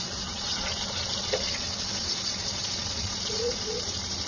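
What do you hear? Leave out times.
Whole fish frying in hot oil in a wok.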